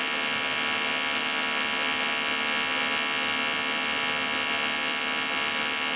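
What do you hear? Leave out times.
TIG welding arc on aluminium, running AC with a steady, loud buzz that holds unbroken as filler rod is fed into the molten pool.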